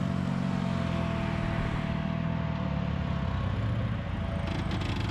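Engine of a Suzuki-based off-road prototype buggy running loud and steady, its note changing about one and a half seconds in as the revs shift. A short run of sharp clicks comes near the end.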